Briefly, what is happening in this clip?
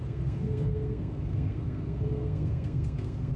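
Cabin running noise aboard a Northern Ireland Railways Class 4000 (C4K) CAF diesel multiple unit: a steady low rumble of the underfloor diesel engine and the wheels on the rails as the train runs.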